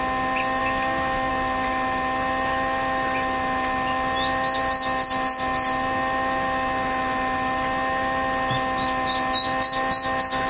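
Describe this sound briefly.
Duckling peeping in three quick runs of short, rising high peeps, the last run the longest and loudest, over a steady electrical hum.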